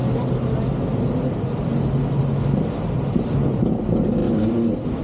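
Motorboat engine running steadily under way, with rushing wind and water noise; its low hum fades into the noise about three seconds in.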